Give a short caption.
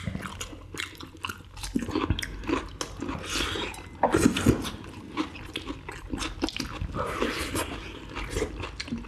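Close-up eating sounds of boiled samgyetang chicken: wet chewing and smacking from several people, with the soft tearing of tender meat pulled apart by gloved hands, as a run of irregular clicks and wet bursts.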